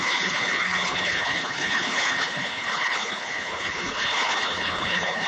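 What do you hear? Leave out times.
Boeing E-3A AWACS's four TF33 turbofan engines running: a loud, steady jet noise with a high whine over it.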